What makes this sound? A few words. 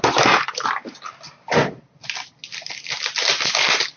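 plastic wrapper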